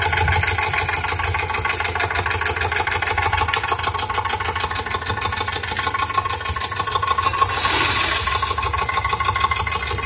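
Wilesco D455 model live steam engine running on steady boiler pressure after its electric heater has been switched off, with a fast, faint, even ticking from the engine. A short hiss of steam comes about seven and a half seconds in.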